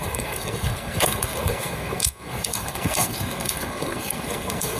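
Sharp, irregular clicks and snaps as a burning feather stick is set into a titanium Firebox stove: shavings crackling and wood tapping the stove's metal walls. The loudest snap comes a little over two seconds in.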